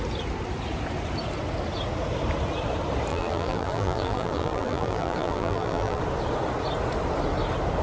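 Steady outdoor ambience: an even rushing noise with a low rumble under it, and a few faint, short high chirps scattered through it.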